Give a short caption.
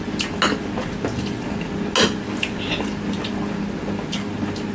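Metal cutlery clinking and scraping against a shared plate while eating rice and stew: a few sharp clinks spread out.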